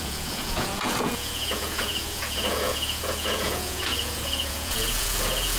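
Crickets chirping in short, evenly pulsed high trills that repeat throughout, over a low steady hum, with a couple of sharp clicks about a second in and near four seconds in.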